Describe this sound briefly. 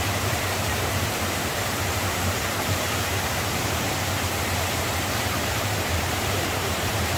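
Mountain stream rushing over boulders and down small cascades, a steady unbroken rush of water.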